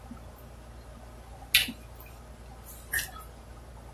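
Two short, sharp clicks about a second and a half apart, over near silence.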